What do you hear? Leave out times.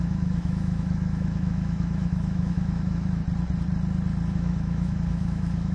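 Ski-Doo Grand Touring 1200 snowmobile engine idling steadily, a constant low hum with no revving.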